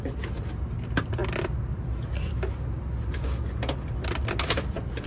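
Light clicks and rustles of a wheel speed sensor's plastic wiring connector and cable being handled, a few sharp clicks scattered through, over a steady low rumble.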